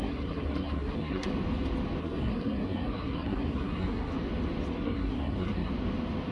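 Cabin noise of a Boeing 737-700 taxiing: the CFM56-7B engines running at taxi power, heard inside the cabin as a steady low rumble with a faint steady hum.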